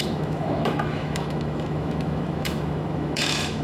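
Scattered sharp plastic clicks and taps from a pistol-grip RC car transmitter being handled and its buttons pressed, with a brief scraping rustle near the end, over a steady low hum.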